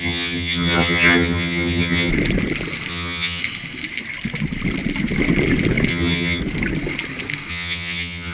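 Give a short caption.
Scuba diver breathing through a regulator underwater.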